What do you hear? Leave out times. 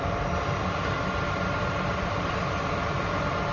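Bus engine running steadily: a low rumble with a steady whine over it, no change in pitch.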